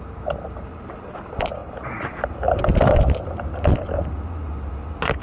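Frogs croaking now and then over a steady low hum, with a louder bump about two and a half seconds in and a quick run of sharp clicks near the end.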